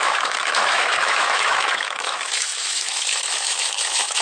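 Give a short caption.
Stream snails clattering into a plastic basin in two short pours.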